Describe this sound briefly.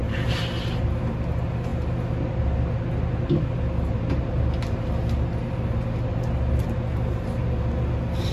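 Steady low machine hum with a constant tone.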